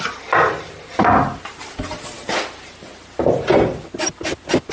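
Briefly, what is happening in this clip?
Wooden parts being handled and set in place: a series of knocks and rubbing of plywood and wood.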